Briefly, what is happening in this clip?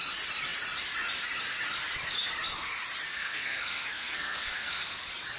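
Steam cleaner's lance jetting steam onto a metal engine cylinder head: a loud, steady, high hiss.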